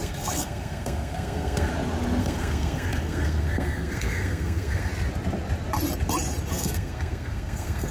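Heavy cleaver chopping and cutting through a yellowfin tuna on a wooden table: scattered sharp knocks and short scraping cuts, with a busier stretch near the start and another about six seconds in. A steady rumble of road traffic runs underneath.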